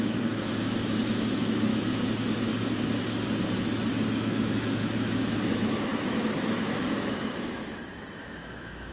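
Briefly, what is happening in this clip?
Jet engines of a Boeing 777 airliner running steadily at low power as it taxis in to the stand, a loud whining rush with a low hum.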